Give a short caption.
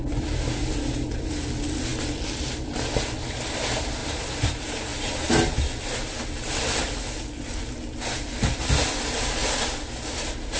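Plastic grocery bags crinkling and rustling as they are pulled out of a cloth shopping bag and handled.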